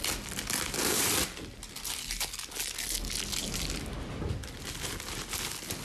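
Plastic courier mailer bag crinkling and rustling as it is handled and opened by hand, with a loud burst of crinkling about half a second in.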